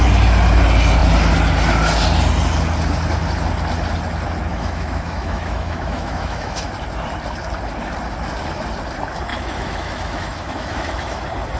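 A motor vehicle passes on the road over the culvert, its engine loudest about half a second in and fading over the next few seconds. Under it runs the steady rush of water pouring out of a concrete culvert.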